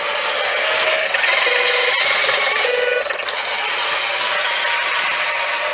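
RC Unimog model truck's motor and gears whining as it drives over snow with its plough, the whine shifting in pitch with the throttle. It gets louder as the truck passes close by, about one to three seconds in, then fades a little as it drives away.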